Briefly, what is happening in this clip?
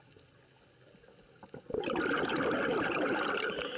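Scuba diver breathing through a regulator underwater.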